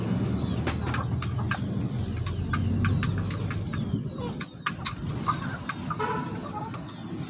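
Gamefowl clucking in short calls, with scattered sharp clicks. A low rumbling noise runs through the first half.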